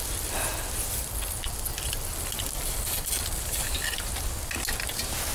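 Scattered sharp clicks and clinks of metal tongs and utensils against the shells and wire rack of a portable gas grill and against metal plates, over a faint steady hiss of shellfish sizzling.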